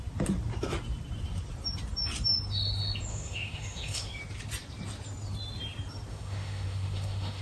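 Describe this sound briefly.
Small birds chirping now and then, with a few sharp clicks and rustles from hands working plants and pots into soil.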